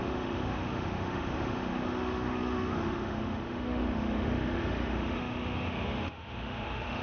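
An engine running steadily, heard over general open-air background noise; the sound drops briefly about six seconds in.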